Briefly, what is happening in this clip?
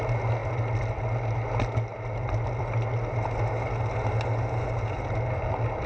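Ride noise picked up by a handlebar-mounted GoPro Hero 4 on a moving bicycle: a steady low rumble of wind and road vibration.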